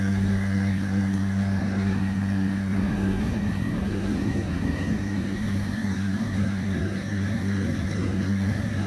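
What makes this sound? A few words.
motor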